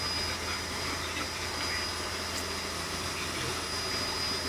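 Fishing boat's engine running steadily, a constant low drone heard inside the wheelhouse, with a faint steady high whine over it.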